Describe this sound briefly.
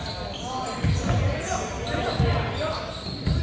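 Basketball game on a hardwood court: a ball bouncing repeatedly on the floor, a few short high sneaker squeaks, and players' and spectators' voices calling out.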